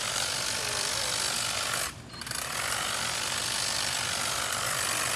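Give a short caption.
Hedge trimmer running with its reciprocating blades chattering as they cut through shrub foliage.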